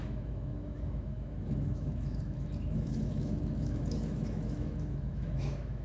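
Kitchen sink tap running steadily for about four seconds, starting about one and a half seconds in and stopping shortly before the end, likely filling a plastic container.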